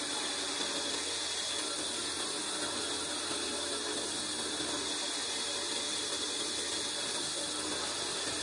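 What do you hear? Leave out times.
Large wheeled band saw running steadily while a log is fed through its blade, an unbroken high hiss of cutting.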